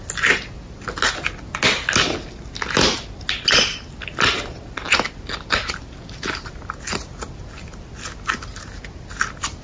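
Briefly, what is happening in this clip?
Small plastic makeup cases being handled and twisted open by hand.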